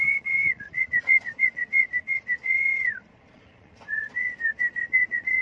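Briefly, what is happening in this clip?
A person whistling two runs of quick, pulsed notes at a high, nearly steady pitch.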